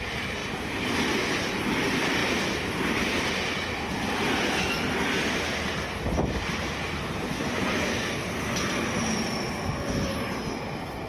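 Tobu Tojo Line electric commuter train passing close through a level crossing, wheels clattering over the rail joints, with a thin high wheel squeal about two-thirds of the way through; the train noise eases near the end. The level-crossing warning bell rings on under it.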